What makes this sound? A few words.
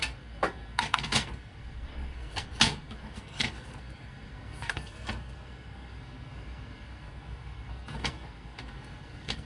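spatula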